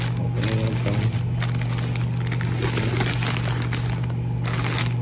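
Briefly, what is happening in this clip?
Plastic mailer bag and plastic wrapping crinkling and rustling in irregular spurts as they are handled and pulled open, over a steady low hum.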